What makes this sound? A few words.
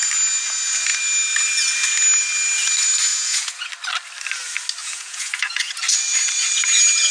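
aerosol spray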